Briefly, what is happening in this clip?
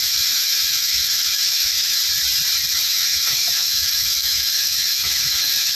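Onion-tomato masala frying in oil in an iron kadhai, giving a steady, even sizzling hiss.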